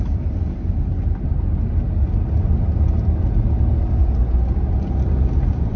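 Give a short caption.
A car driving along a road.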